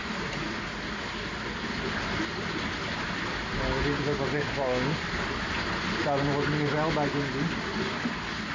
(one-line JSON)
{"title": "het malen aan de polderzijde", "date": "2011-07-09 16:20:00", "description": "geluid van het scheprad\nsound of the scoop rad", "latitude": "52.15", "longitude": "4.44", "altitude": "1", "timezone": "Europe/Amsterdam"}